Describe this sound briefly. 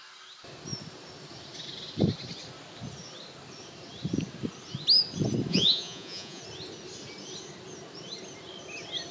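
Songbirds singing, many short chirps and whistled notes overlapping throughout.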